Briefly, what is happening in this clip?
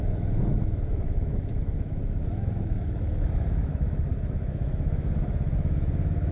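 Motorcycle engine running at low speed while riding, heard from a camera mounted on the bike, with a low wind rumble on the microphone.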